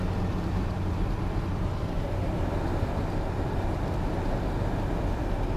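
Steady drone of a small truck driving at road speed, heard from inside the cab: a low engine hum under road and wind noise.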